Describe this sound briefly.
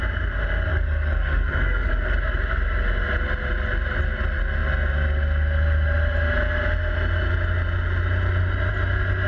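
Yamaha YXZ1000R SS side-by-side's three-cylinder engine running hard on a dirt trail, heard from inside the cab, its revs falling and rising several times. A heavy low rumble runs underneath.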